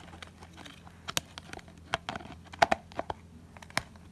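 Scattered sharp clicks and light scratching taps of a pet hamster moving about close to the microphone, the strongest about one and a half seconds in, twice near the middle and once near the end.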